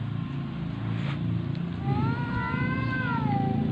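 An agitated cat gives one long drawn-out yowl starting about two seconds in, rising and then falling in pitch: the warning call of a cat squaring off in a fight. A low steady hum runs underneath.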